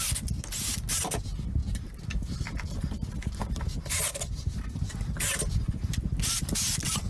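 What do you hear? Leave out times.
A knife scraping and cutting at drywall around a ceiling patch: many short, irregular scraping strokes over a steady low rumble.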